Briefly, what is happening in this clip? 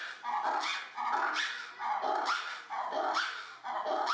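Ruffed lemurs' loud call.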